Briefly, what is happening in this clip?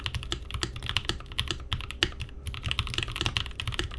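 Typing on a 512 custom mechanical keyboard fitted with NK Cream linear switches lubed with 205g0, tuned Durock stabilizers, a brass plate and GMK Olivia Dark keycaps. A few separate keystrokes come first.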